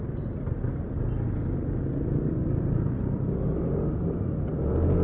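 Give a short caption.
Yamaha Aerox 155 scooter's single-cylinder engine running through city traffic, its revs rising and falling as it pulls away and eases off.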